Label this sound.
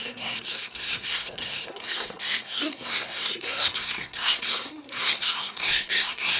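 knife sharpening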